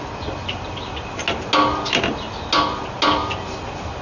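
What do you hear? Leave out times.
Metal shims and washers clinking against the aluminum spring shackles and the leaf-spring pin as they are fitted by hand to take up side play: scattered sharp metallic clinks, some ringing briefly.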